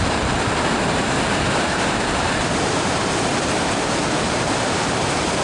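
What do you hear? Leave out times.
Rushing floodwater of the swollen Vltava river, a steady, even rush.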